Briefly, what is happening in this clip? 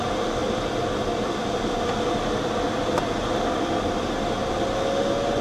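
Steady rush of airflow in a glider cockpit.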